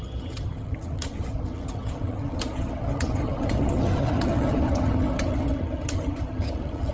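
Fresh mint leaves being snapped off their stems by hands in latex gloves: a scattering of small crisp snaps and leafy rustling. A low rumble underneath swells around the middle.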